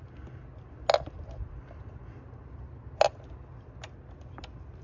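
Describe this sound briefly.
Metal hand tools clinking and tapping against engine-bay hardware as a wrench and socket work a small nut and bracket: irregular sharp clicks.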